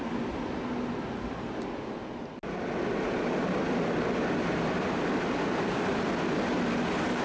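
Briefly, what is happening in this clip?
Madrid Metro trains moving through an underground station: a steady, loud rumble of wheels and motors.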